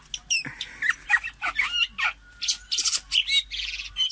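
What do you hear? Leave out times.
Red-billed blue magpies calling without a break: a busy run of harsh chattering calls, sharp clicks and short gliding whistles.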